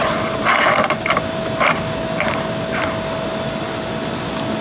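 A malfunctioning Boosted Board V2 drive motor turned over by hand, giving irregular crunchy clicks and rattles. They are thickest in the first second or so, then come as scattered clicks. The crunch comes from a small metal gear that has worked loose on the motor.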